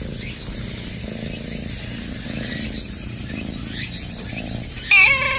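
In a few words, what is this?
kitten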